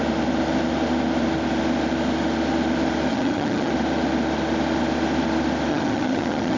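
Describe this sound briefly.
Yanmar 3TNV84-T three-cylinder turbocharged diesel engine of a John Deere 3245C mower running steadily at a constant speed.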